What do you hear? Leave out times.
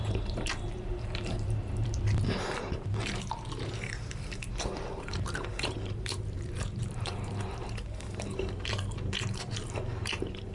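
Close-miked mouth sounds of a man eating oily mutton curry and rice with his hand: chewing, with many short wet clicks and squelches of the rice and gravy, over a low steady hum.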